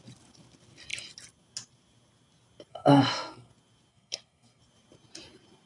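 Hands spreading sunscreen over the face: quiet scattered clicks and short soft rubbing sounds. A little over two and a half seconds in comes one short vocal sound from the woman herself, the loudest thing heard.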